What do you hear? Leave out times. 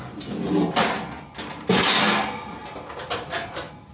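Metal lid of a portable propane grill being swung open and shut on its hinges, a series of clanks and rattles.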